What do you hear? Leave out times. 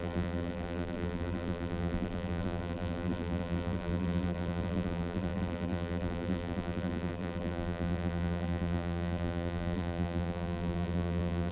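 Engine and tyre noise heard inside an Audi S8's cabin while driving at an even pace, a steady drone with a low rumble.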